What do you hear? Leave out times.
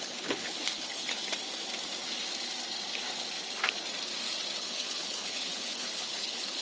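Food frying in two skillets on a two-burner propane camp stove: a steady sizzle.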